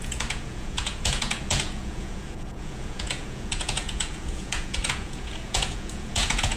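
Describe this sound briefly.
Typing on a computer keyboard: quick, irregular keystrokes as an email address is entered, over a low steady hum.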